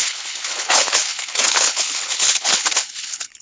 Sound effects > Objects / House appliances
ripping-off-aluminium-foil
Aluminum foil being torn from its roll. Recorded with Zoom H6 and SGH-6 Shotgun mic capsule.
foil, tear, aluminium, kitchen